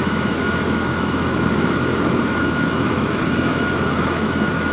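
Steady, unbroken drone of running engine machinery, with a thin high whine held over it.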